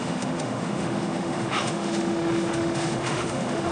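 Two Dobermans playing, making soft dog noises, with short sounds about two and three seconds in, over a steady background hum.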